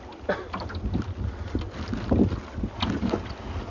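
Wind buffeting the microphone on open lake water: a steady low rumble, with a few short faint knocks.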